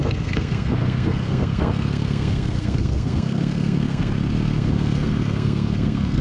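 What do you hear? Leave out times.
Dirt bike engine running under way, its note rising and falling as the throttle opens and closes on rough ground, heard close from the rider's own bike.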